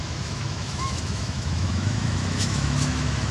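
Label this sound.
vehicle engine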